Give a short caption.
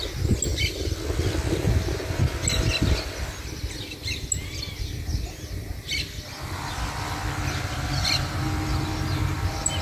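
Small songbirds giving scattered short chirps over faint outdoor background noise.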